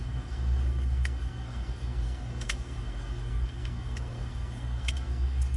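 Scattered light clicks and ticks as a snap-off knife blade and a plastic hard card work along the glass, trimming window film at the top edge of a sliding rear window. A steady low rumble runs underneath.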